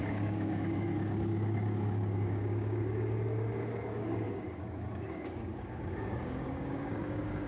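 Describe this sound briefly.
Forklift engine running and revving.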